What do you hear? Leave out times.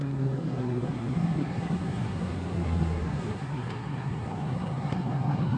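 LS V8 in a Nissan 240SX accelerating hard past.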